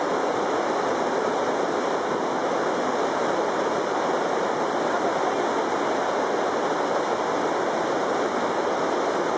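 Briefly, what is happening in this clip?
Iguazu Falls: a broad waterfall plunging into the river below, a steady, unchanging rush of falling water.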